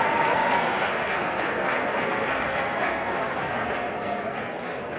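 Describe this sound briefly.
Audience applauding, the clapping slowly fading away.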